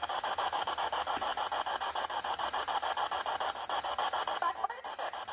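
Rasping static pulsing evenly and rapidly, about ten beats a second, with a brief faint wavering tone near the end.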